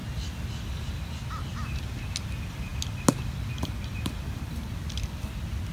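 A golf club striking the ball once, a single sharp click about three seconds in. Faint bird calls sound in the background.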